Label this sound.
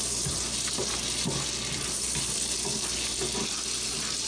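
frying pan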